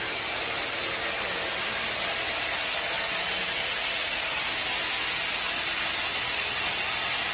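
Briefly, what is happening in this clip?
Sawmill band saw running and cutting lengthwise through a thick teak beam: a steady, hissing sawing noise from the blade in the wood over the hum of the machine.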